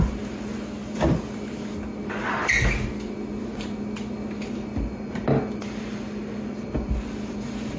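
Household objects being set down and handled on a kitchen countertop: about five short knocks and clunks, the loudest about two and a half seconds in with a brief ring, over a steady low hum.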